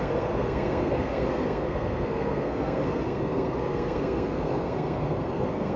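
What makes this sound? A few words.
subway train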